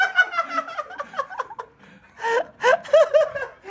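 Hearty laughter in repeated bursts, breaking off briefly about two seconds in, then a quick run of ha-ha-ha.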